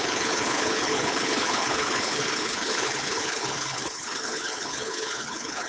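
A steady rushing drone with a faint low hum, dipping briefly about four seconds in and then continuing a little quieter.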